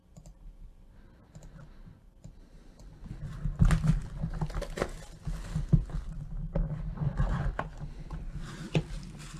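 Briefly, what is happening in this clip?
Clear shrink wrap being picked at with a fingernail and peeled off a cardboard trading-card box.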